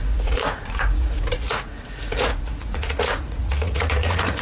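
Hands handling a ring binder and its plastic zip wallet: a series of soft clicks and rustles, about one a second.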